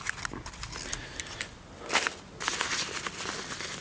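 Handling noise and footsteps on grass: a quick series of sharp clicks as the red test lead and wire reel are handled, a louder rustle about two seconds in, then steps through the grass.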